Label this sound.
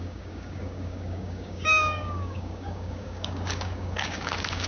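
cat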